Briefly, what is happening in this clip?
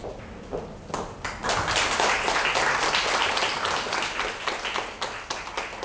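Small audience applauding.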